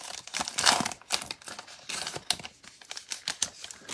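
Foil wrapper of a trading-card pack crinkling and tearing as it is opened and the cards are pulled out. The sound comes in short, irregular crackles.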